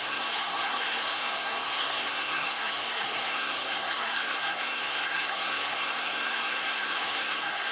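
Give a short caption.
Revent 724 double rack gas oven running with its rack stopped.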